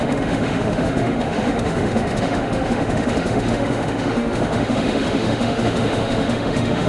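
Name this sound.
car interior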